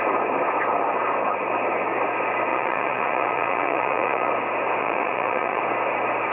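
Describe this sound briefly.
Yaesu FT-991A transceiver receiving on the 10-meter amateur band, played through a home-built external speaker cabinet with its own amplifier: steady band-noise hiss, with a few faint whistles sliding down in pitch as the tuning knob sweeps across signals.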